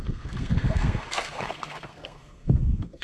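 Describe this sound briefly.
A small bass being reeled in and swung aboard a bass boat.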